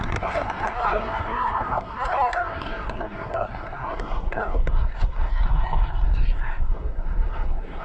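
Several voices overlapping at field level: players and spectators calling out and chatting, with no one voice carrying on for long.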